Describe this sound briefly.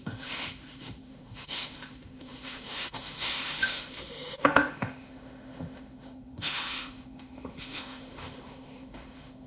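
Biscuit dough being mixed by hand in a bowl: a utensil scraping and knocking against the bowl in uneven strokes, with a short pause and a couple of sharper knocks.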